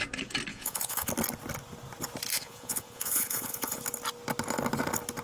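Light, irregular metal clicks and rattles of a small alternator's back cover being handled and fitted over the rear housing and rectifier.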